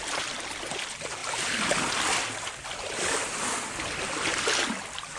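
Sea water washing and splashing, in surges that swell and ease about every second and a half.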